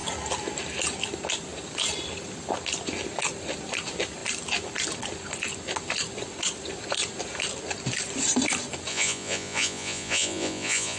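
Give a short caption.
Close-up chewing and eating sounds of a person eating gobhi paratha (cauliflower-stuffed flatbread).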